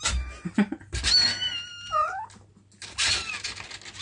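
Young kittens mewing: several high-pitched mews, with one longer call about a second in that drops in pitch at its end.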